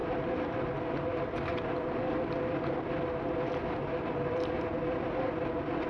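Steady machine-like hum with two held tones through it, and a few faint clicks.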